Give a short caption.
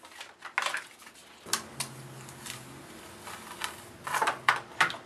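Paper being handled, pressed down and peeled off a tacky cutting mat: scattered clicks and crackles.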